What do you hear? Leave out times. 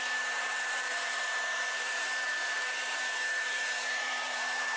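Handheld blow dryer switching on and running steadily: a rush of air with a low steady hum and a thin high whine. It is blowing thinned acrylic paint across a canvas in a Dutch pour.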